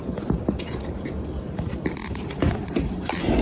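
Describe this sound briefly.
Glue slime being stirred and lifted with a plastic spoon in a bowl: faint sticky scraping, with a few light clicks of the spoon against the bowl.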